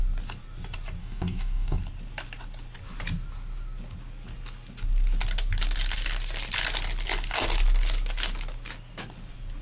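Crinkling and tearing of a foil 2022 Bowman Draft Lite baseball card pack being opened by hand, loudest from about five to eight seconds in. Before that come lighter clicks and slides of cards being handled.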